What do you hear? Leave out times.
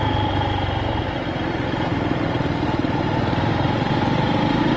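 Honda CB223S air-cooled single-cylinder four-stroke engine on the move. It runs evenly.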